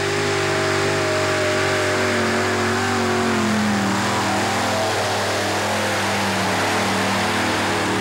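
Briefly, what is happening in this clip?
Modified pulling tractor with several V8 engines at full throttle, dragging a weight-transfer sled.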